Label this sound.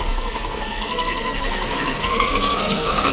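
RC truck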